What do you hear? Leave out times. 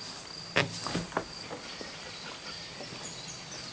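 Forest ambience with a steady high insect trill.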